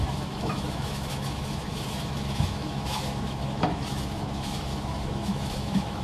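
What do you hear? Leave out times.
Food sizzling in frying pans over high heat.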